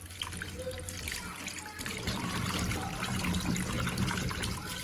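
Water running from a tap into a sink, with irregular small splashes as it falls.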